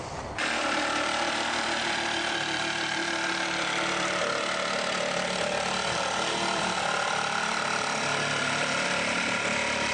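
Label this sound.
jigsaw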